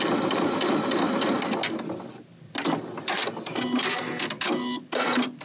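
Janome Skyline S7 sewing machine stitching a rolled hem with its rolled hem foot, a fast, even run of stitches that winds down and stops after about two seconds. It is followed by several short, separate mechanical whirs from the machine.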